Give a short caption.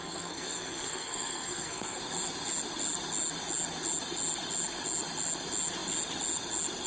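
Night insects calling in the undergrowth: a high, steady trill with a regular pulsing beat over a background hum of other insects.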